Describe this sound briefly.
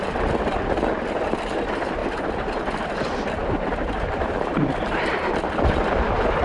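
Kickbike Fat Max kick scooter's fat tyres rolling over packed snow, a steady rolling noise with rattle from the scooter.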